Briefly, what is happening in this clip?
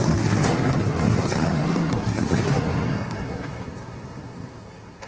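Explosive demolition of a concrete viaduct's piers: a sudden blast.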